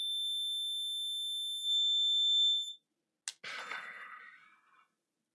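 A multimeter's continuity buzzer gives one steady high beep for about three seconds, the sign that the laptop motherboard's main power rail is still shorted. Near the end of the beep's fading there is a sharp click, followed by a brief rustle that dies away as the board is handled.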